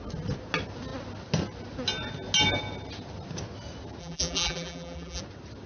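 Metal serving tongs clicking and clinking against plates as kebabs are lifted and set down: a few scattered sharp clicks, the loudest about two and four seconds in, one with a brief ring.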